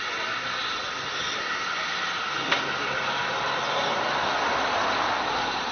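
LSWR M7 class 0-4-4 tank steam locomotive in steam at low speed, with a steady hiss of steam that swells and grows loudest about four and a half seconds in. A single sharp click sounds about two and a half seconds in.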